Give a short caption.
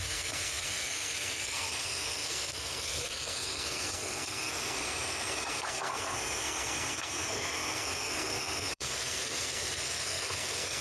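Steady hiss of airflow from a Bombardier CRJ-700 airliner's cabin air-conditioning, as heard in the cabin.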